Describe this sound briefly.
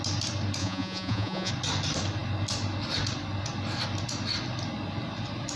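Hand-held vegetable peeler scraping strips of green skin off watermelon rind: an irregular series of short scraping strokes and light clicks. A steady low hum runs underneath.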